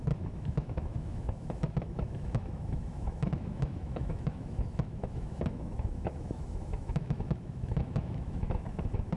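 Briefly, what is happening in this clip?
Aerial firework shells bursting in a dense barrage.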